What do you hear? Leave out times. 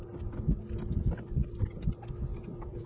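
Uneven low rumble of wind and choppy water around a small open boat, with many small clicks and rattles as fishing tackle is handled at the rod and reel, and a faint steady hum underneath.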